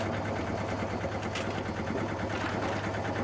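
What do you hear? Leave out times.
A sailboat's engine running steadily under way, a constant low drone with a fast, even chatter.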